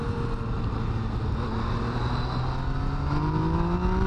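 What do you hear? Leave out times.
Yamaha FZ-09's 847 cc inline three-cylinder engine on its stock exhaust, heard from the rider's seat while riding.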